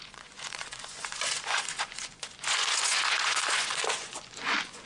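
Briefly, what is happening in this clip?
Plastic bag of cereal and paper lunch bag crinkling and rustling as they are opened and handled.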